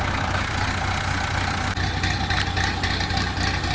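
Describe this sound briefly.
An engine running steadily in the background, with a higher-pitched whine that swells in three stretches.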